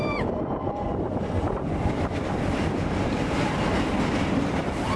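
Expedition Everest roller coaster train rumbling along its track with wind rushing past. A rider's high scream cuts off about half a second in, and another rises right at the end.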